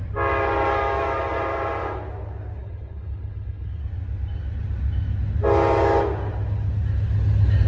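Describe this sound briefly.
Amtrak GE P42DC diesel locomotive sounding its horn for the grade crossing: a long blast, a short one.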